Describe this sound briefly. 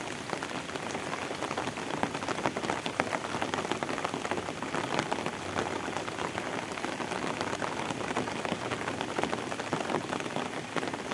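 Steady rain falling on a wet paved lane and the roadside plants: an even hiss dotted with many small drop ticks.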